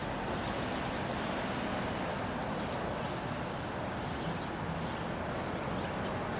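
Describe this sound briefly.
Steady rushing noise of a Southwest Boeing 737-700's CFM56 jet engines on final approach, mixed with wind buffeting the microphone.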